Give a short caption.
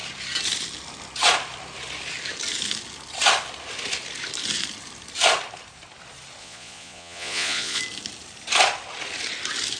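Shovels scraping and digging into a pile of wet pebbles, the stones crunching and clinking in irregular strokes, over the steady hiss of a hose spraying water onto the gravel. The shovelling comes in bursts.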